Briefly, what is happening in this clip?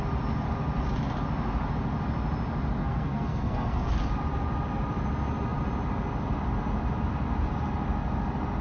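Cabin noise of a MAN A23 articulated city bus under way, heard from inside the rear passenger section: a steady engine and road rumble with a constant drone, and a few brief sharp rattles from the body.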